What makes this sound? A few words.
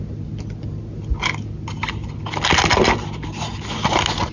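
plastic wrapper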